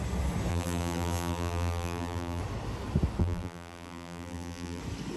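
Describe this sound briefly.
Steady rumble of heavy machinery and road traffic: a high-reach demolition excavator working on a concrete building.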